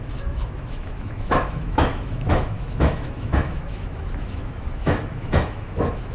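Footsteps on brick paving, about two steps a second, starting about one and a half seconds in, with a short pause near the middle.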